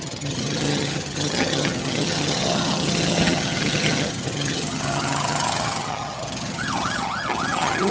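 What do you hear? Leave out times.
Small lawn mower engines of pro-modified derby mowers running and revving up and down.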